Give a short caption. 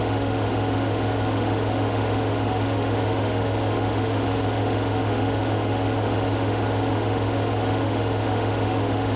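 Hoover Dynamic Next front-loading washing machine spinning its drum at high speed in the final spin of a cotton cycle: a steady motor hum with a fixed whine above it, unchanging throughout.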